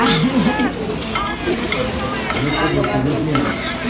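Restaurant dining noise: background voices of diners with a few short clinks of utensils against bowls and plates.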